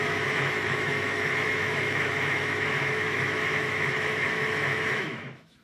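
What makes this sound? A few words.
hand blender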